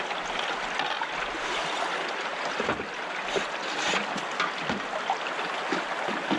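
Shallow river current running steadily past an aluminium boat, with a few short splashes and knocks as a hooked fish thrashes at the surface beside the hull.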